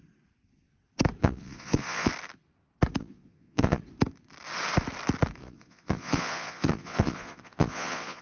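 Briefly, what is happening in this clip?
A 5-inch canister firework shell fired from its mortar tube: a sharp launch report.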